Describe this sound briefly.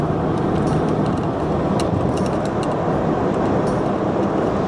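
Steady road and engine noise of a Toyota pickup driving at speed, heard from inside the cab.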